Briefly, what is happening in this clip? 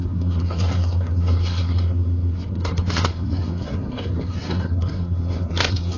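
A steady low hum with scattered faint clicks and rustles, like handling noise while a number is being looked up.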